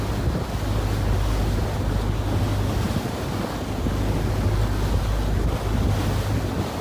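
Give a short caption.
Passenger ferry boat under way: its engine drones steadily while water rushes and splashes along the hull, and wind buffets the microphone.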